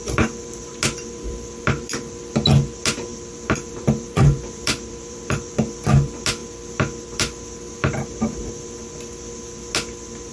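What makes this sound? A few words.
tweezers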